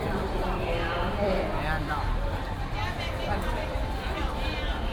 光田綜合醫院, Shalu Dist., Taichung City - Matsu Pilgrimage Procession
Matsu Pilgrimage Procession, Traffic sound, A lot of people